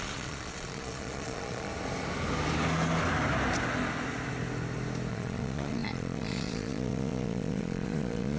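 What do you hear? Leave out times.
Road traffic: car engines running past.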